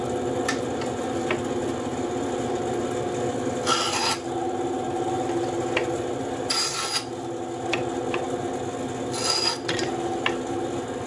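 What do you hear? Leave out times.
WEN 3939 9-inch bandsaw with a 1/4-inch blade running with a steady hum, crosscutting thin wooden strips into short pieces.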